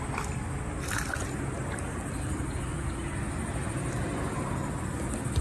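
Steady low rumble of open-air ambience around a small fishing boat, with one sharp click about one and a half seconds in and a few lighter clicks near the end.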